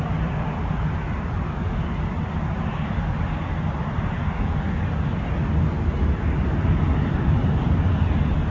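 Rolls-Royce Trent 1000 jet engines of a Boeing 787-9 giving a steady low rumble as the airliner rolls out along the runway after touchdown.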